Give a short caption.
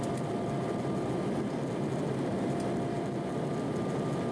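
Steady cabin noise of an Embraer E-175 in its climb after takeoff: the rush of its two GE CF34 turbofan engines and the airflow, heard from a window seat over the wing. Two faint steady whining tones fade in and out over the noise.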